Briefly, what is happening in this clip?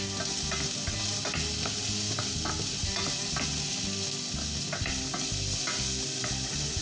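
Chorizo sizzling as it fries in a steel pot. About a dozen irregular sharp clicks and taps come from pieces being dropped in and stirred with a wooden spoon.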